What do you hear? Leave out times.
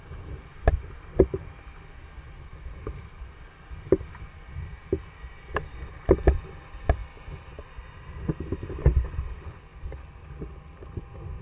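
Double-bladed paddle stroking through the water beside an inflatable kayak: uneven splashes with many sharp clicks and knocks, over a steady low rumble.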